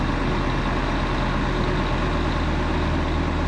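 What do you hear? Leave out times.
Mercedes-Benz Actros tipper truck's diesel engine running steadily, driving the hydraulics as the dump body tips up to unload soil.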